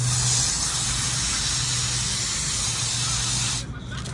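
Garden hose spray nozzle spraying water onto a dog's wet coat: a steady hiss that cuts off sharply near the end as the nozzle is released.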